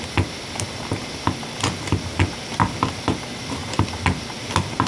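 A Lego Technic tandem-pivot suspension rolled back and forth by hand over fingers on a wooden desk: its plastic parts and wheels give faint, irregular clicks and taps, about two a second.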